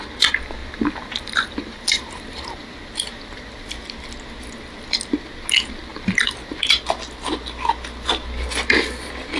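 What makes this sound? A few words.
chewing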